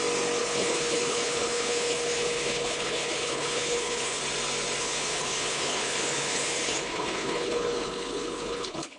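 Ingco AC20248 2 HP electric air compressor running steadily with a constant tone, its pump refilling a tank that has just been emptied of air. The sound cuts off about eight and a half seconds in.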